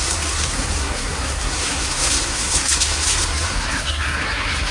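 Steady low wind rumble on the microphone, with light rustling in dry leaves. About three and a half seconds in comes a faint, high little meow from a calico cat.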